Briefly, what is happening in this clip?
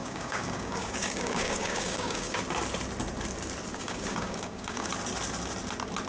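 Fingernails scratching and picking at the cellophane shrink-wrap on a plastic CD jewel case, with irregular clicks and crinkles of the wrap and case.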